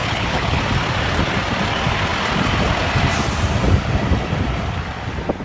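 Outdoor street noise carried by a heavy vehicle's engine rumble, with a brief high hiss a little past halfway. The sound fades out near the end.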